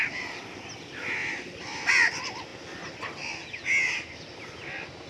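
Crows cawing: several harsh caws a second or two apart, the loudest right at the start, about two seconds in and about four seconds in.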